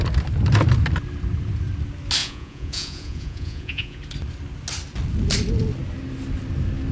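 Sharp clicks and light metallic clatter from a folding camp table's frame being opened out and set up, over a low, steady rumble.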